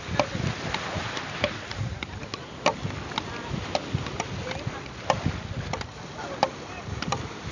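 Wooden beach-tennis paddles striking a ball: sharp, hollow clacks at irregular intervals, often more than one a second as several rallies go on at once, over a steady rushing background.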